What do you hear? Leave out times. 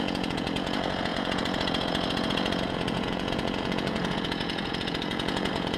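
Two-stroke chainsaw running at high revs under load, cutting wood.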